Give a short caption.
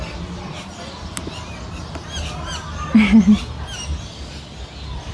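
Small birds chirping and twittering in the background, short high calls scattered throughout.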